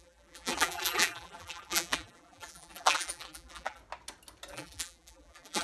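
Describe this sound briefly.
Hornady Lock-N-Load AP progressive reloading press being cycled while loading 9mm.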